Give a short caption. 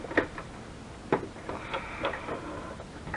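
Sewing machine stitching lace onto a paper tag with a straight stitch.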